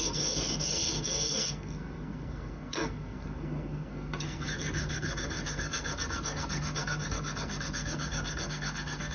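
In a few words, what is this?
sharpening stone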